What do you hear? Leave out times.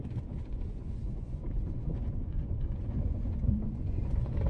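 Car driving, heard inside the cabin: a steady low rumble of engine and tyres on the road, with scattered small clicks and rattles.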